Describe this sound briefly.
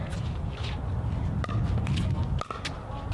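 Pickleball rally.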